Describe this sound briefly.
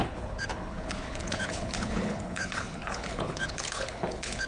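A scuffle: irregular knocks, taps and thuds of hands and bodies struggling at close range.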